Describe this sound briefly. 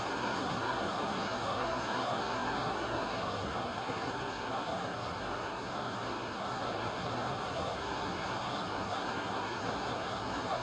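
Heavy thunderstorm rain pouring down steadily: a dense, even rush of noise.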